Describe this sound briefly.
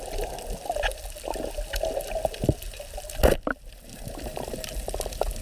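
Underwater ambience picked up through a diving camera's waterproof housing.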